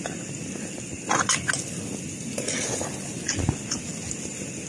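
A spoon scraping and clinking against a metal lunch box during eating, in several short bursts, the loudest about one and a half seconds in, with chewing between. Underneath, a faint steady hiss from the lit liquid-fuel camping stove.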